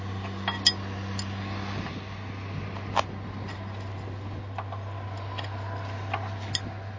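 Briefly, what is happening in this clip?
Ratchet spanner working bell housing bolts on a Fordson Super Major: scattered irregular metallic clicks and clinks, a dozen or so, over a steady low hum.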